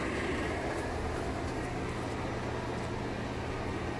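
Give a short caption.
Old Broan ceiling exhaust fan running steadily: a motor hum with the rush of moving air.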